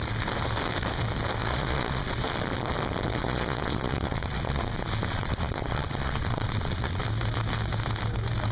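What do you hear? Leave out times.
Steady rush of wind and splashing water past a moving motorboat, with the boat's engine droning low underneath.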